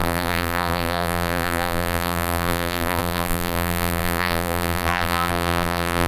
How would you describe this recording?
Walking on the streets, Various shops, Traffic Sound, Binaural recordings, Sony PCM D50